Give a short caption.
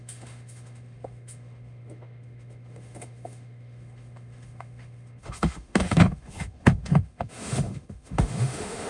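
Wire rabbit-hutch doors being closed and latched: scattered metal clicks and rattles.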